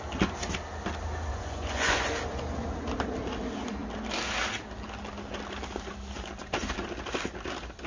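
Cardboard firework cases being handled and moved: scattered knocks, scrapes and rustling, with two brief louder rustles about one and a half and four seconds in, over a steady low hum.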